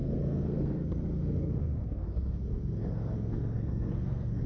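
Royal Enfield Interceptor 650's parallel-twin engine running at a steady cruise, heard from the rider's position, with wind rumble on the microphone.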